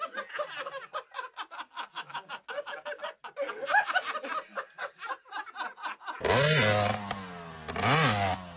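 Rapid chuckling laughter for several seconds, then a dirt bike's engine revved hard twice, about a second and a half apart, each rev rising and falling in pitch before the engine drops to a lower run.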